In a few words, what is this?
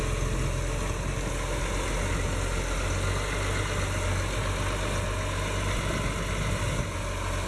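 tractor engine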